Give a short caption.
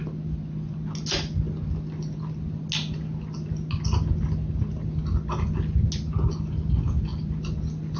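Close-up chewing of soft seafood-boil food, with wet mouth smacks and clicks now and then.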